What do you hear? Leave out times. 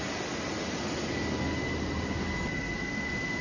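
MH-60S Seahawk helicopter's twin turboshaft engines and rotor running on deck, heard from inside the cabin: a steady loud rush with a high turbine whine.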